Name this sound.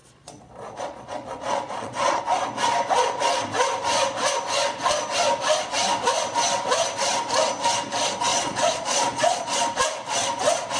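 hand saw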